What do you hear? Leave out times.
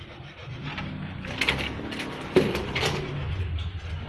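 Footsteps and handling noise: a few sharp knocks and scuffs over a low rumble.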